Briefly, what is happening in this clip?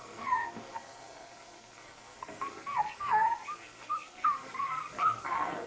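Month-old Border Collie puppies whining.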